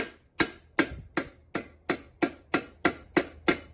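Hammer tapping a roll pin into the shift lever shaft of a Tremec TR6060 manual transmission: sharp metal taps at about three a second, each with a short ring.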